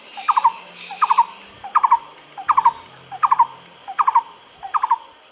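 A bird calling over and over: short bursts of three or four quick notes, repeated about every three-quarters of a second.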